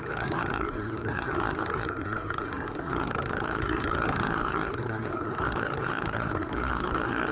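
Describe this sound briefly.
Motorcycle engine running steadily while riding along a road, its pitch shifting a little with the throttle.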